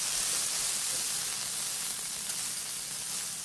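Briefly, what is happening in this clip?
Asparagus and butter sizzling on a steel teppanyaki griddle.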